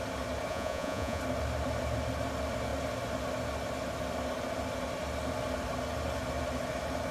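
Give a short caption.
Camp Chef pellet grill running under its Savannah Stoker controller: a steady fan hum.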